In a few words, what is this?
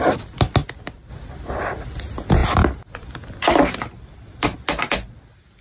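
wrapper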